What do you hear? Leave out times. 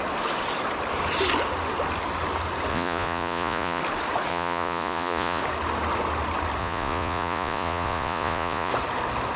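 River current flowing steadily, heard close to the water, with a few faint clicks.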